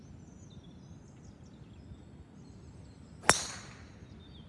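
A golf club striking a ball on a tee shot: one sharp, loud crack about three and a half seconds in, with a short ringing tail. It is a clean, well-struck contact, 'tellement pur'. Faint birdsong runs in the background.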